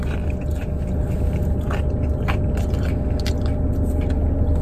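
Close chewing and biting of a pressed Cuban sandwich, with small irregular crunches from its crisp pressed bread, over a steady low hum.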